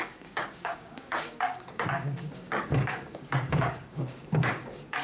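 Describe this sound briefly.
Table tennis rally.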